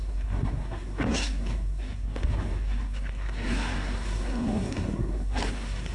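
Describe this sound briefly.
Foam-soaked sponges squeezed and kneaded in a basin of soapy water by gloved hands: irregular wet squelching and the crackle of bursting suds.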